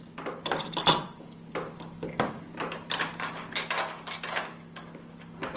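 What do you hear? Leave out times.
Irregular small metallic clicks and knocks of a chrome lever door handle and its backplate being pressed into place on a uPVC door over the lock.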